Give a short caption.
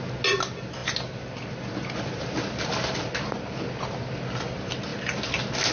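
Metal fork clinking and scraping against a ceramic plate while picking through dressed salad, in irregular clicks, some of them in quick clusters, over a steady low hum.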